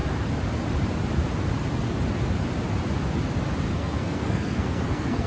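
White water rushing steadily over the rock ledges of a wide, stepped waterfall.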